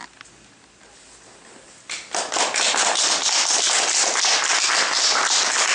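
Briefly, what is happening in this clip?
The last chord of two mandolins rings away.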